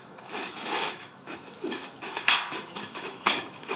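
Metal snips cutting sheet-metal Z-bar flashing, a series of separate crisp snips about a second apart.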